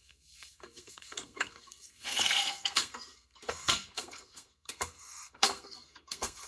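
Hydraulic floor jack being pumped by its handle to lift a car: irregular metallic clanks and clicks from the handle and pump strokes, with a longer rasping noise about two seconds in.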